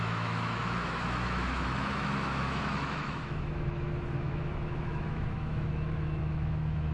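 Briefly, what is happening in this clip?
Farm tractor engines running steadily, their tone changing several times.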